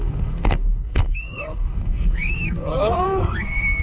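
Wind buffeting the microphone with a steady low rumble, broken by two sharp knocks about a second in. Then high-pitched vocal whoops from the parasail riders, rising and falling in pitch, ending on a held high note.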